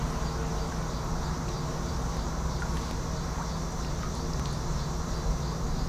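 A steady low hum with a few faint ticks scattered through it.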